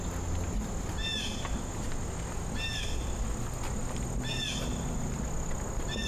A recording taken during a walk on the bridge over the pond.
CT, USA, 17 September 2018, 14:00